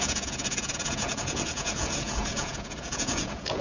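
Felt-tip marker scribbling back and forth on paper to colour in an area, a faint rapid scratching.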